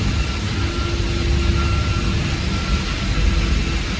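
GoodCut GC1325VH CNC router running: a steady low rumble with a thin high whine, and a mid-pitched motor tone that comes and goes several times.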